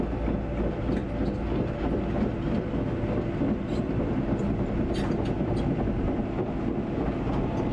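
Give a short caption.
Crawler excavator driving off a low-bed trailer and across a gravel yard: the diesel engine runs steadily under the continuous clatter of the steel tracks, with scattered clanks.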